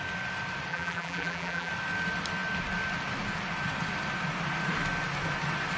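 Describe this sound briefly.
Model train running on the layout track: a steady rumble from the diesel locomotive and rolling freight cars, with a constant high whine throughout.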